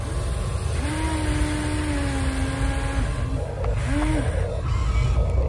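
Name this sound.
RC excavator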